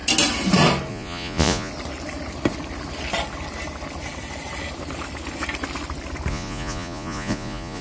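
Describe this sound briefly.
Scattered metal clanks and scrapes of a long steel ladle and the lid on a large aluminium biryani pot as the rice is uncovered and stirred, a cluster of knocks early on and a few more later, over a steady low rumble.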